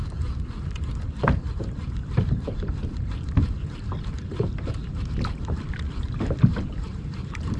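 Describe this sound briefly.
Water lapping against a kayak's hull, with a low rumble of wind on the microphone and scattered, irregular light knocks and clicks.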